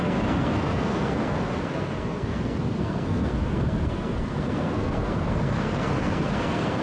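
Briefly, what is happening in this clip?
Ocean surf breaking and washing ashore, swelling and easing as the waves come in, with wind buffeting the microphone.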